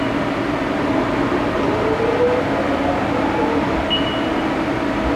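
Steady mechanical hum of machinery running under power, with a few faint shifting tones and a short high beep about four seconds in.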